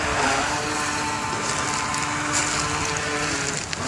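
Remote-control toy boat's motor running at speed on the water, a steady tone that dips briefly near the end.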